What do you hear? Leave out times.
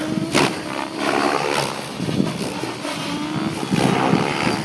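Electric 700-size RC helicopter flying 3D aerobatics: its Scorpion HK-4525 brushless motor and 700 mm main rotor blades whine and whoosh, the pitch bending up and down and the loudness swelling and fading as it flips and rolls.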